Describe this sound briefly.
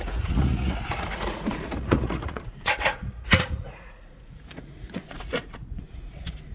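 A heavy steel floor jack is hauled out of its cardboard box, with the cardboard scraping and rustling.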